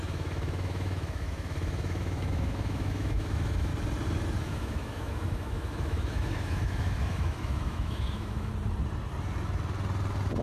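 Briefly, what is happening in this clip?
Motorcycle running at low road speed, a steady low drone.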